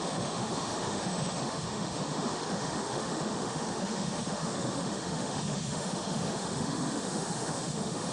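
Steady rushing of wind and choppy sea, with no distinct engine note or single events.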